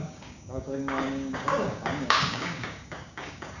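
Table tennis ball being struck by bats and bouncing on the table in a practice rally: a run of sharp clicks, the loudest just after two seconds in.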